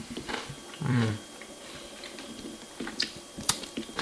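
Someone chewing a crunchy breadstick dipped in tzatziki: a scatter of small crunches and clicks, with a short hummed vocal sound about a second in.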